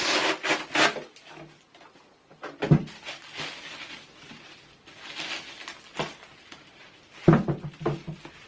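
Paper and cardboard packaging being handled and rustled while a box is opened, loudest at the start, with two sharp knocks about two and a half seconds in and near the end.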